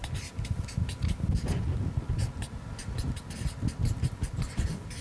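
Felt-tip marker writing on a paper flipchart pad: a string of short, faint, irregular scratching strokes as letters are drawn.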